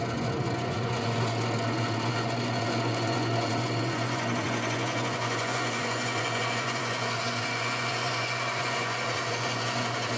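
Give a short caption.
Bandsaw running with a steady hum while a 45-degree notch is cut into a small lacewood whistle blank.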